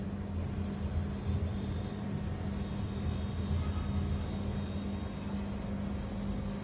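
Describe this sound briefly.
Dehumidifier running: a steady low hum and whir with one even drone tone, unchanging throughout.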